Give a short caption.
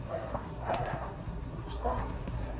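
Spoon and fork clicking and scraping against a plate of food, over a steady low hum.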